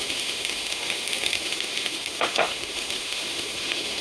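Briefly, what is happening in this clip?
Sliced sausage sizzling in hot oil with garlic and lemongrass in a stockpot.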